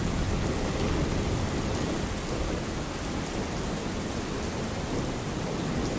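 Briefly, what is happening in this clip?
Steady rain with low rolls of thunder.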